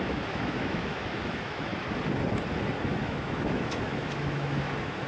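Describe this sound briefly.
Wind gusting on the microphone over a steady wash of ocean surf breaking on the beach.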